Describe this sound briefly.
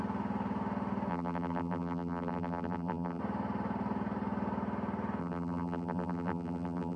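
Engine of a narrow wooden motorboat running steadily at one even pitch while the boat is under way.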